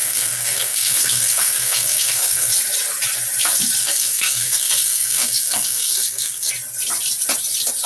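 Bathroom sink faucet running, with irregular splashes as water is scooped and splashed to rinse the face after a shave. It is shut off abruptly at the very end.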